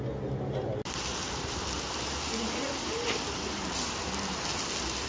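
Kebab meat in a wire grill basket sizzling over hot charcoal: a steady hiss with scattered sharp crackles, starting about half a second in after a low hum.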